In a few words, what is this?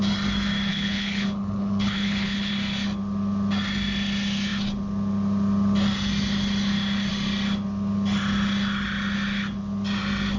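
grinding machine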